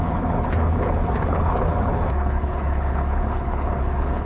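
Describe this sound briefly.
Pipistrel Virus light aircraft's Rotax 912 four-cylinder engine and propeller running at low power while taxiing, heard from inside the cockpit.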